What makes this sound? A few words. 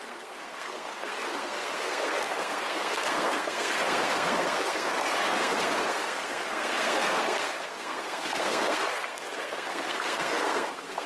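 ocean waves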